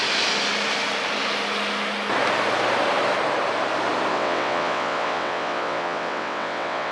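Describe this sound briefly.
Road traffic noise.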